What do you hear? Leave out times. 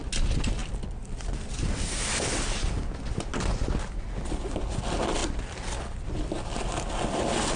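Packing tissue paper rustling and crinkling in irregular bursts as it is peeled off a new leather handbag's strap and pulled out of the bag.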